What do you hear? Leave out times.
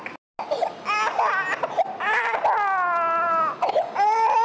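An infant crying in repeated wails.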